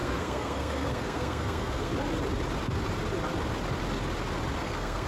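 A steady rushing hiss, with a basketball bouncing once on the concrete court about three seconds in.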